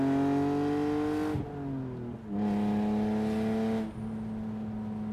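1999 BMW 328i's 2.8-litre inline-six accelerating: the revs climb, fall through an upshift of the five-speed manual about one and a half seconds in, and climb again in the next gear. After about four seconds the revs ease back and the engine settles into a steady cruise.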